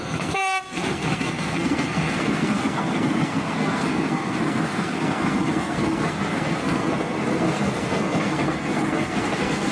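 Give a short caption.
KRL Commuter Line electric commuter train running past at speed, with a dense rushing clatter of wheels on the rails.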